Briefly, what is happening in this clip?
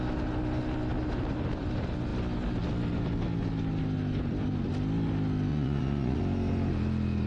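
Motorcycle engine pulling hard on a winding road.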